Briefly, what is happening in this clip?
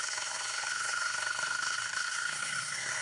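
Euler's disk spinning and rolling on its mirrored base, a steady metallic ringing whir with a fast flutter from the rolling edge.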